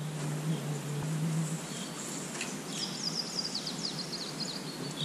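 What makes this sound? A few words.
bird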